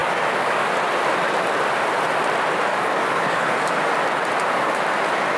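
Steady wind rushing through snowy woodland trees, an even hiss with no distinct events.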